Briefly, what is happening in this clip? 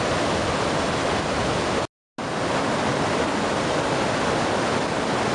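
Steady, loud rush of a muddy, rain-swollen river pouring over boulders and a waterfall.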